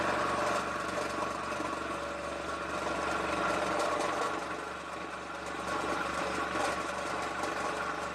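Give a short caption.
Scroll saw running, its fine reciprocating blade cutting a curve through a thick wooden board, with a steady motor hum under the rasp of the cut. The cutting noise eases and returns a few times as the piece is fed and turned.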